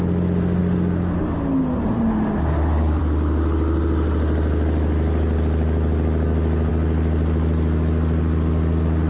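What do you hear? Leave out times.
Diesel engine of a 1984 Peterbilt 362 cab-over truck running steadily under load, heard from the trailer behind its twin exhaust stacks, over road and wind noise.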